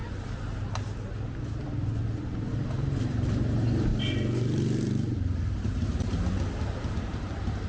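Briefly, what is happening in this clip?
City street traffic: cars driving past close by.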